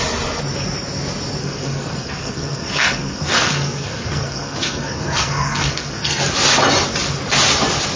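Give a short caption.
Insects chirring steadily in the background, with scattered knocks and clatter.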